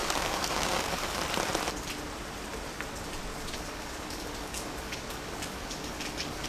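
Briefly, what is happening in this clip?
Rain falling steadily, a continuous hiss dotted with the ticks of individual drops.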